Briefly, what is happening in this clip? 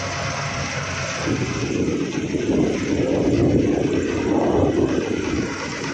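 Self-propelled combine harvester running steadily as it cuts and threshes wheat, its engine and threshing machinery making a continuous mechanical drone.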